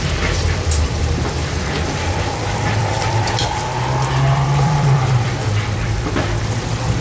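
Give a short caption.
A metal ladle stirring ginataang laing in an aluminium pot: scattered sharp clinks and scrapes of the ladle against the pot over the steady sound of the coconut-milk sauce simmering.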